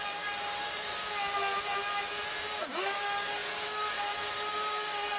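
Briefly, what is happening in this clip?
Trim router running at full speed, its bit cutting wood through a clear acrylic template to hog out a cavity in a guitar body.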